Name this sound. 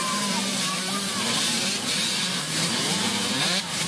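dirt bike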